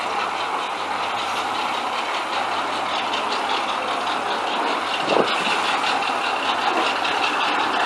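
Steady engine noise from a pleasure boat's motor approaching through the lock, slowly growing louder, with a brief knock about five seconds in.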